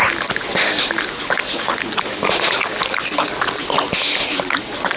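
A Yorkshire Terrier licking and chewing close to the microphone: a rapid, irregular run of small wet clicks and smacks, with a short breathy sniff about four seconds in.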